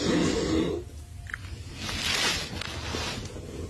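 A person's voice: a short murmured sound near the start, then about two seconds in a harsh, breathy, cough-like burst, over a steady low hum.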